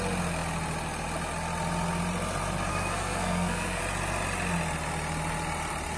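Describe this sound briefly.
Sonalika tractor's diesel engine running loud and steady under heavy load as it drags a loaded earth leveller through loose soil. Its pitch wavers a little as the load changes.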